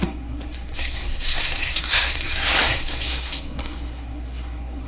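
Foil wrapper of a trading-card pack crinkling as it is torn open and handled, for about two and a half seconds from about a second in, with a few light clicks before and after.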